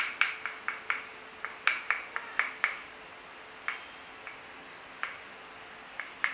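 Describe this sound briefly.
Light hammer taps knocking the recharged magnets of an e-rickshaw motor into the slots of the rotor housing, so that each magnet seats snugly.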